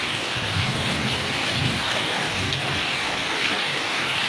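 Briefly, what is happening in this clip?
Heavy rain pouring steadily onto corrugated tin roofs and a yard.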